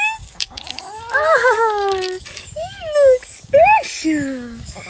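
A dog whining in a string of high, rising-and-falling cries, about one a second.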